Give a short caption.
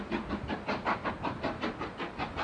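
BR Standard 4MT steam locomotive approaching under power, its exhaust beats growing louder as it nears.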